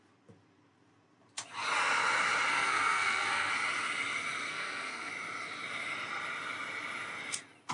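Heat gun switched on with a click about one and a half seconds in, blowing with a steady hiss for about six seconds while it heats the vinyl wrap film, then switched off with a click. A short knock comes right after.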